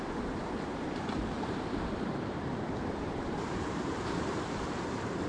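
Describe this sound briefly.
Fast river rapids rushing over rocks.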